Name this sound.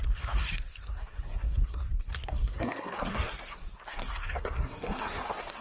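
canoe paddle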